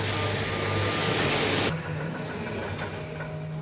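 Machine noise of an automated warehouse's overhead bicycle conveyor: a steady low hum under a loud hiss that stops abruptly about two seconds in, leaving the quieter hum and a thin high whine.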